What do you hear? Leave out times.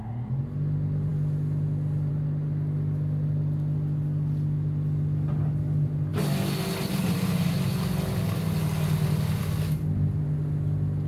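Hansa C3e electric wood chipper.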